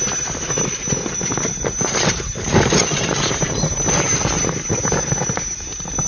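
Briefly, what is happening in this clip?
Redcat Rock Slide 1/8-scale RC rock crawler with brushless sensored motors climbing a steep rock face.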